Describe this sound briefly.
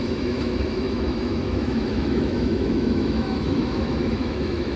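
Cross Country HST Mark 3 coaches rolling past at slow speed, a steady low rumble of wheels and bogies on the track.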